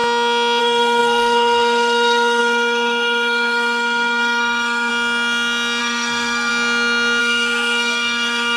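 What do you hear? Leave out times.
Sentry 10V electromechanical outdoor warning siren sounding a steady alert tone, its level swelling and fading gently.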